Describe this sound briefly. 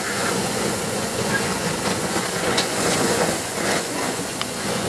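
Steady hissing of steam off the hot coke-and-taconite charge just dumped from the blast furnace's drop bottom, with a few small clicks of lumps settling.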